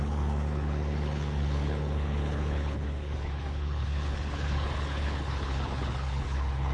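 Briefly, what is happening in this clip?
Tohatsu 9.8 hp outboard motor running at a steady speed while the inflatable boat cruises, with a hiss of water and wind over the engine's low drone.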